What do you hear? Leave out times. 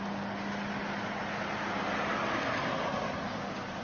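Road traffic.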